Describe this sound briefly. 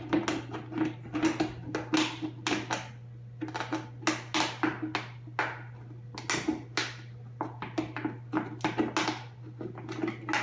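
A clear plastic bottle crackling and clicking as it is worked through a handheld bottle cutter and sliced into a long strip.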